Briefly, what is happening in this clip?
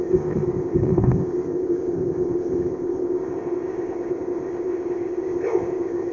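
Dogs barking intermittently over a steady low hum.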